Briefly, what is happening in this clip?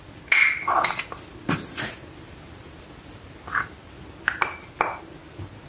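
Small plastic toy plates clacking and tapping as they are set down on a table.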